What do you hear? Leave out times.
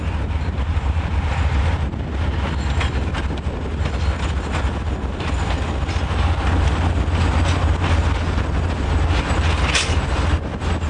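Two M62 diesel locomotives, each with a two-stroke V12 diesel engine, hauling a freight train of tank cars past: a steady, deep engine drone throughout. As the locomotives go by and the tank cars follow, many short knocks from the wheels on the rails join in and grow denser.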